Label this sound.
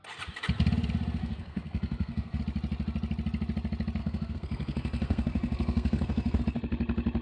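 motorcycle engine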